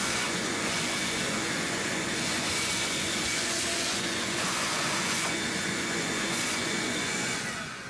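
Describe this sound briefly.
A few quick clinks of hard pieces.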